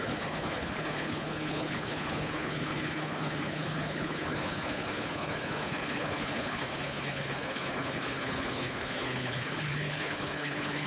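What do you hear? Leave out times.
Triumph Tiger Sport 660 motorcycle's inline three-cylinder engine running under way over a steady rush of noise.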